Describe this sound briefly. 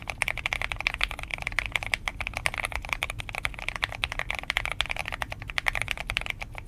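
Typing on a Keychron Q10 mechanical keyboard with Durock Light Tactile switches, a POM plate, PE foam, a three-layer tape mod and KAT Cyberspace keycaps.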